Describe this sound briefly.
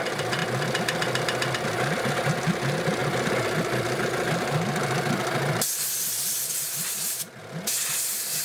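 Yamaha 8 hp outboard engine running steadily with a fast even pulse, on a test run after carburettor work to cure its refusal to idle unless choked.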